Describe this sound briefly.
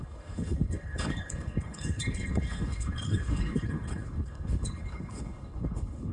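Wind chimes ringing, several tones sounding and overlapping, over wind on the microphone and the crunch of footsteps in snow.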